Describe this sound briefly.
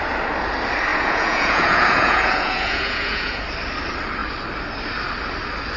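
Radio-controlled trucks driving on a dirt track.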